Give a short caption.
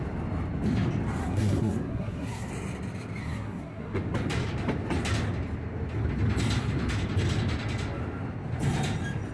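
Double-stack intermodal freight train rolling past close by: a low rumble of wheels on rail that swells and fades as the cars go by, with repeated clicks and clatter from the wheels.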